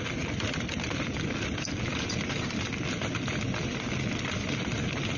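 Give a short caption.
Metal camp cookware and utensils clinking and knocking as they are handled.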